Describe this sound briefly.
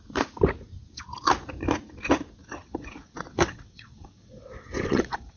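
Mouth eating sounds: crunchy bites and steady chewing of food.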